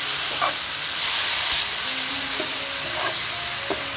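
Chopped wild greens sizzling in hot oil with fried onion and garlic in a steel kadhai, hissing steadily. A steel ladle stirs the greens and scrapes the pan a few times.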